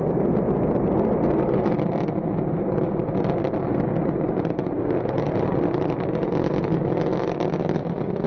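Rocket engine roar, a loud steady rush full of crackles, starting suddenly and fading out near the end.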